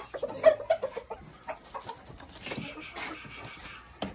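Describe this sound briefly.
Gamefowl chickens calling.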